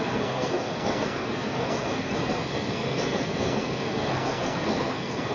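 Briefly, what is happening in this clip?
Luxury passenger coaches of a train running past at speed: continuous rumble of wheels on rail with a rapid clatter over the rail joints.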